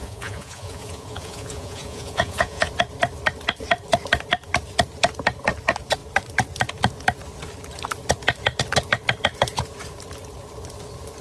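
Pestle pounding garlic and chillies in a wooden mortar: quick, even strikes about five a second, each with a hollow ringing knock, in a run of several seconds, a short pause, then a second, shorter run.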